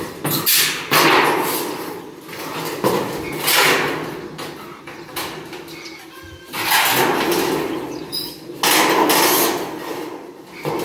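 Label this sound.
metal roofing sheet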